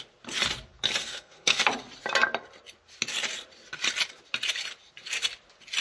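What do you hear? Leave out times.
A stick scraping caked dirt and grime off the metal top of a Case 1070 tractor's power shift control module.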